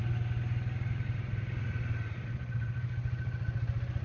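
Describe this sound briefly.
Off-road vehicle engine running steadily at trail speed.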